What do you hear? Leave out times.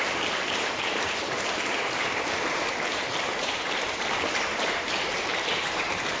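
Lecture-theatre audience applauding.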